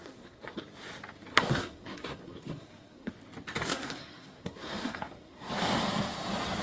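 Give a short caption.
Handling noises.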